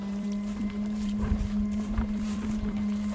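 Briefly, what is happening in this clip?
Electric fish shocker humming steadily, a loud buzzing drone that holds one pitch, while its electrode pole is worked through the water.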